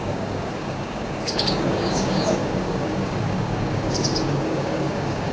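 White wagtail of the Amur race giving short, sharp, high calls: a quick cluster of notes about a second in, a few chirps just after, and another brief pair about three and a half seconds in. Steady low background hum throughout.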